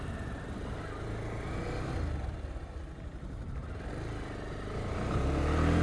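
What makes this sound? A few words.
motorcycle engine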